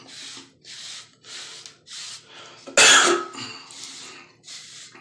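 Hard-bristle curved wave brush swept over short hair, a soft scratchy swish about twice a second. About three seconds in, one short loud cough.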